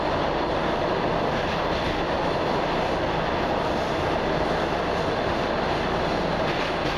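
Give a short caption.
Cabin noise inside a Washington Metro 3000 Series subway car running through a tunnel: a steady rumble of wheels on rail, with a faint whine whose pitch slowly drifts.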